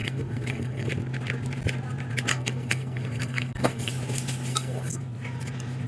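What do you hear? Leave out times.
Hands kneading soft, damp flour dough in a plastic mixing bowl: a run of small sticky clicks and squelches.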